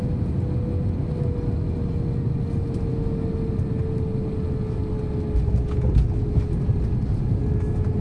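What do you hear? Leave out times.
Cabin noise of an Airbus A321-200 landing.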